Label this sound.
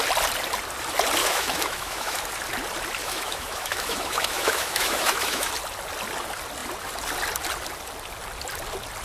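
dental suction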